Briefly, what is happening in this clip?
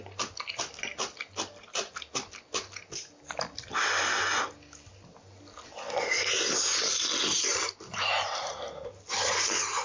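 Close-miked eating: a man chewing mouthfuls of spicy budae bokkeum (sausage, rice cakes, noodles and melted cheese) with rice, with many short wet clicks and spoon taps.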